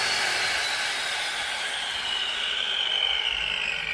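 Corded 7-inch angle grinder with a diamond blade running free, with no load on the disc, giving a high whine. The whine slowly falls in pitch and fades.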